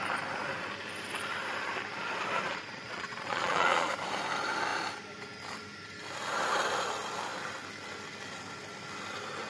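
Toy RC tractor's small motor and plastic gearbox whirring and grinding as it tows a sand-loaded trailer over sand, the tyres scraping through the sand. It swells louder about three and a half and six and a half seconds in and fades toward the end.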